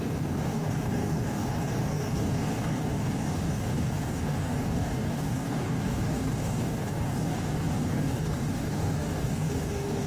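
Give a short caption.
Steady jet engine and airflow noise heard inside the cabin of a rear-engined, T-tail twinjet airliner on final approach with its flaps extended.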